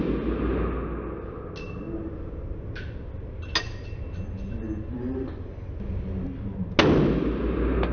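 Desert Eagle pistol firing single shots on an indoor range: the reverberating tail of one shot at the start and another loud shot about seven seconds in. Between the shots come a few sharp metallic pings and clinks, like spent brass casings landing on the bench and floor.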